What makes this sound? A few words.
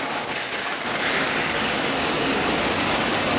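workshop noise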